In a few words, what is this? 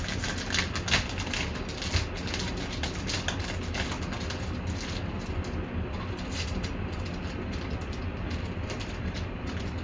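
card pack wrapper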